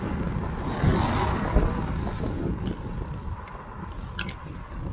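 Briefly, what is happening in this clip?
Steady wind rumble on the microphone while riding, with motor traffic passing on the wet road.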